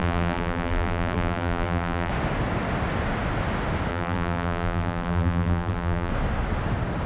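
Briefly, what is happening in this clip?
Loud, steady rush of airflow buffeting a camera mounted outside a Pipistrel Virus SW 100 light aircraft in flight: wind noise on the microphone.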